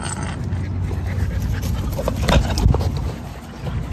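XL bully puppy panting, with two sharp knocks about two and a half seconds in, a third of a second apart.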